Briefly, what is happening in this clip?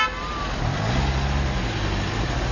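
Street traffic: cars and taxis driving past.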